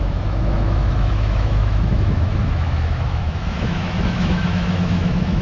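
Boat's single outboard motor running steadily as the boat pulls away from the dock. About three and a half seconds in, the sound changes to a pickup truck's engine running as it tows an empty boat trailer.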